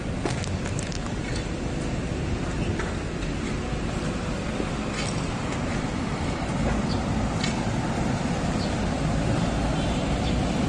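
Heavy diesel engine of a construction vehicle running steadily, a low rumble that grows a little louder about seven seconds in, with a few light clicks over it.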